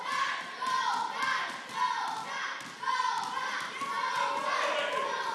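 Basketballs being dribbled on a gym floor, a stream of irregular thuds, with voices calling over them.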